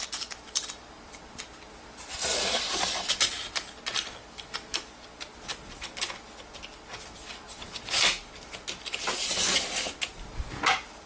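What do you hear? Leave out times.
Small clicks, taps and scrapes of a picture frame and its small metal fittings being handled and fitted together on a wooden board.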